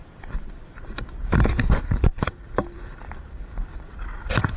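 Sharp knocks and clatters: a cluster about one and a half seconds in, the loudest a single sharp click, and another near the end, over a low rumble.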